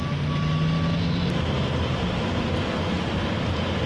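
Steady low rumble and hiss of a moving car, heard from inside the cabin.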